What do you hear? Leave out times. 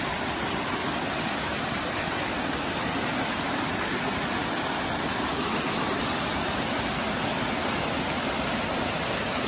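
Creek water rushing and cascading over rocks and logs, a steady hiss.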